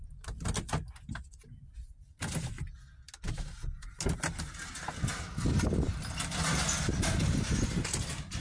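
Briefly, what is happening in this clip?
Chevrolet pickup truck running, heard inside the cab as a steady low rumble.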